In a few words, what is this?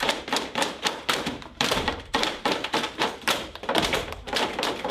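desk tapping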